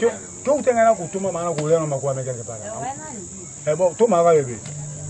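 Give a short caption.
A man speaking in a local language over a steady, high-pitched insect chorus.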